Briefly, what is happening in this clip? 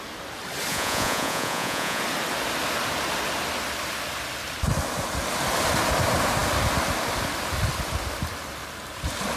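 Small waves washing up a sandy beach and drawing back.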